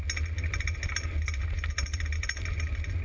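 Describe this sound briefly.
Dryland dog rig rolling fast along a gravel road behind a husky team: a steady low rumble of wheels on gravel and wind on the microphone, with the rig's frame rattling.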